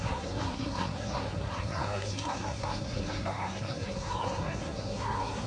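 Flock of greater flamingos calling: a quick run of short, goose-like honks for the first few seconds, then a few separate drawn-out calls that rise and fall in pitch.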